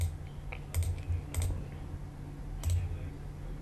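Four faint, sharp clicks from computer input while working a charting program, irregularly spaced.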